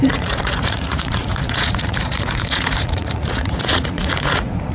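A Doritos Bits chip bag crinkling and tearing as it is pulled open by hand: a dense crackle that stops about four and a half seconds in.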